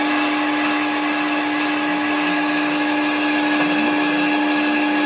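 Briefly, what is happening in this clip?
Brake lathe running with a steady motor hum while its cutting bit scrapes metal from a spinning brake drum.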